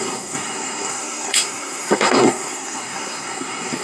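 Lighting a small butane hair torch with a lighter: one sharp click about one and a half seconds in, then a quick cluster of clicks and knocks just after two seconds as the torch and lighter are handled, with a faint steady hiss throughout.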